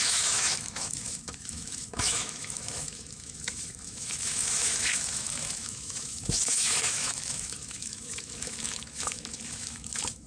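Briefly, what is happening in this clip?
Hands kneading and squeezing thick wet red dirt mud in a basin: irregular squelching and crackling, with sharp wet clicks now and then.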